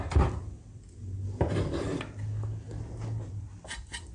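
Knife chopping a fresh bird's eye chilli on a wooden chopping board, about four strokes a second, stopping about half a second in. Then faint light clinks and handling noises over a faint low hum.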